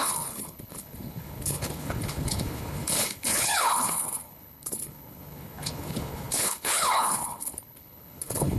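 Pneumatic impact wrench on a wheel's lug nut, fired in short bursts about every three and a half seconds; each burst ends with the air motor's whine falling in pitch as it spins down. A steady low hum runs underneath.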